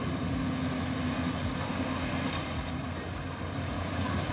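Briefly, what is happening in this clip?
Crawler rice combine harvester running steadily as it cuts through a ripe paddy: a constant engine hum under the machinery noise.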